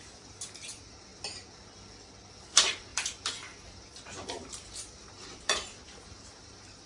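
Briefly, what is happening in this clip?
Spoons and fingers clinking and scraping against ceramic plates during hurried eating.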